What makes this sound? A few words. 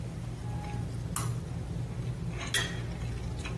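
cutlery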